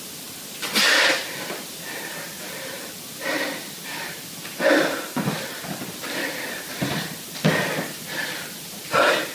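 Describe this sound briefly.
A man breathing out hard and sharply while swinging a dumbbell.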